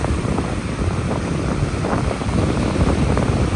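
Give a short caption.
Ocean surf washing on a beach, heard as a steady rushing noise, with wind buffeting the microphone.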